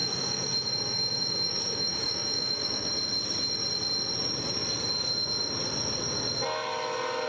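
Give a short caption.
BNSF double-stack freight train rolling past, its diesel locomotives and wheels rumbling, with steady high-pitched flange squeal from wheels on the curve.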